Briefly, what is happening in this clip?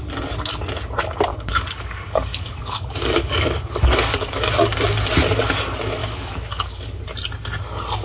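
A person chewing crispy seasoned fried chicken (BHC Bburinkle), with repeated crunching bites of the fried coating.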